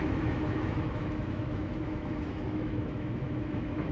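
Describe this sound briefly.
JR East E231-800 series electric train heard from inside the car, above its traction motor: steady rolling noise with wheels clicking over rail joints.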